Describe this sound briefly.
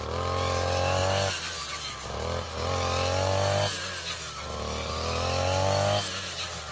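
Backpack petrol brush cutter running hard.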